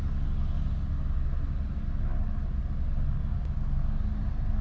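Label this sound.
rumble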